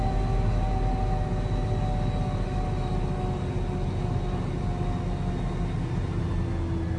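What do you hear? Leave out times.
Concrete mixer truck's diesel engine running steadily while driving, heard from inside the cab as a continuous low drone with slowly drifting pitch.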